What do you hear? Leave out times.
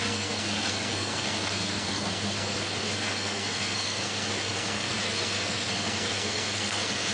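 ABS washing machine running: its electric motor and drum give a steady low hum over an even rushing noise.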